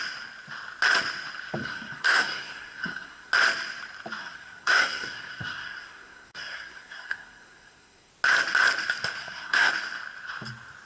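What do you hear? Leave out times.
Pistol shots on an outdoor range.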